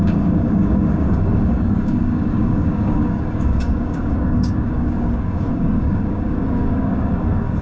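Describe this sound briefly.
Tram pulling away and running along its track.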